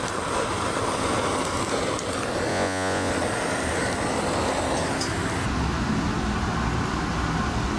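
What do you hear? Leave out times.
Kitchen noise with a steady low hum and a few sharp clicks.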